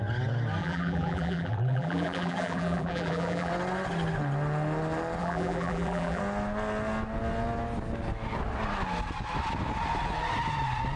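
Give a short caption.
Mazda Miata engine heard from inside its cockpit, revving hard with the revs climbing and dropping again and again while drifting, over continuous tire squeal and skidding.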